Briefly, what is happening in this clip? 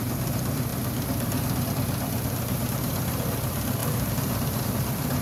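Combine harvester engine running steadily under load as it cuts standing wheat, a loud, even drone with a deep hum heard close up.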